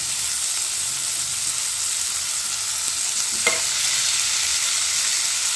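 Onion-tomato masala sizzling steadily in hot oil in a kadhai, with a steel spoon knocking against the pan, loudest about three and a half seconds in as chopped raw potatoes are tipped in from a plate. The sound cuts off suddenly at the end.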